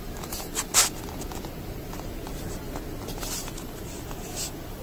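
African bullfrog gulping down a chick: a few faint, scattered wet clicks and smacks, the sharpest about a second in.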